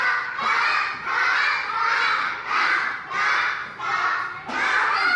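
A group of young children chanting together in unison, loud and in a steady rhythm of about two shouted syllables a second.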